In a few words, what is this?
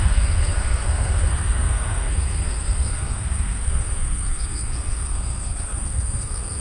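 jet airliner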